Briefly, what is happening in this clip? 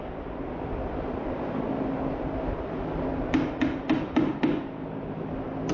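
Claw hammer nailing a blue plastic electrical box onto a wooden wall stud.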